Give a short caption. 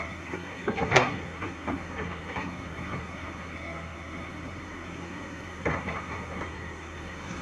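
Hitachi hydraulic excavator's diesel engine running steadily, with scattered knocks and cracks as the bucket digs into brush and soil.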